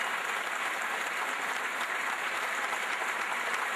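Audience applauding steadily, a dense crackle of many hands clapping, which cuts off abruptly at the end.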